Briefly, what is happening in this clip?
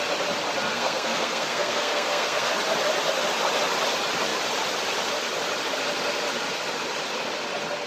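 O-gauge model trains running on their track: a steady rushing noise of metal wheels rolling on the rails, with a steady hum under it.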